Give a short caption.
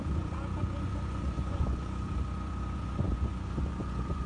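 A vehicle's engine running steadily as it drives through heavy rain on a wet road: a continuous low hum with a faint steady whine, and many small ticks and taps throughout.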